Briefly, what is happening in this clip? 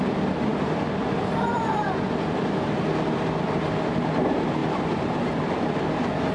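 JR local electric train running at speed, heard from inside the front of the car: a steady rolling and running noise with a constant hum.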